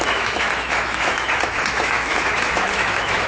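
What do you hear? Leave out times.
Audience applauding, a dense, steady clapping that starts suddenly.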